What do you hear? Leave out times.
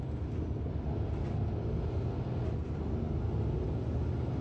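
Mercedes-Benz Citaro Hybrid city bus heard from inside the passenger cabin while driving: a steady low rumble of the running bus and its tyres on the road.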